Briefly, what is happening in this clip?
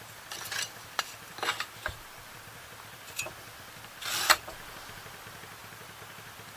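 Tape measure, metal speed square and pencil handled on wooden boards while marking a cut line: light taps, clicks and scrapes.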